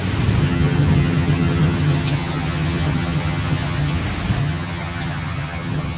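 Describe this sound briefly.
Steady rain falling on a wet paved square, with low rumbling swells that rise and fade a few times.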